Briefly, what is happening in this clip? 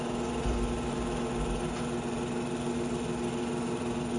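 Film projector running: a steady mechanical whir with several constant hum tones.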